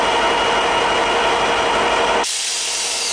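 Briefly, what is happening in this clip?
EMD diesel-electric locomotive running at a standstill: a steady engine drone under a constant mechanical whine.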